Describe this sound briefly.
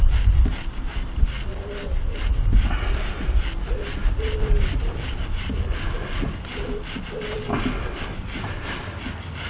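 A toothbrush scrubbing an oil-soaked motorcycle drive chain in rapid, evenly repeated strokes, working lubricant into the rollers and links.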